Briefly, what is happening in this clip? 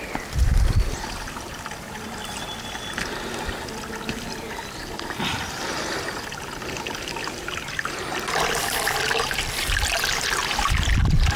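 Water from a plastic pipe splashing over spring onions being rinsed by hand and into a steel pot.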